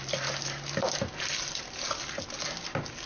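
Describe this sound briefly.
Silicone spatula stirring and scraping thick mashed potato in a plastic bowl, with irregular scrapes and soft knocks against the bowl.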